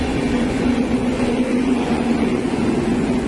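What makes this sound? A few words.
train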